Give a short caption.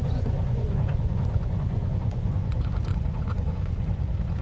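Canal trip boat's engine running steadily with a low rumble as the boat moves along.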